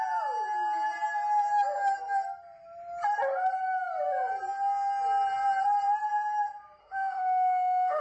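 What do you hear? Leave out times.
Husky-type dogs howling together in long, drawn-out howls. Several voices overlap, one holding a fairly steady pitch while another slides up and down, with a few short breaks between howls.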